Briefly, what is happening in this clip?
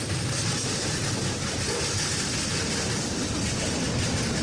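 Freight train tank cars and covered hopper cars rolling past at close range: a steady, loud noise of steel wheels running on the rails.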